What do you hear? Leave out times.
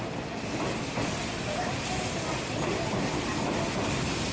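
Hanshin 5700-series electric commuter train pulling out of the platform. Its wheels click over rail joints, the clicks coming faster and louder as it picks up speed.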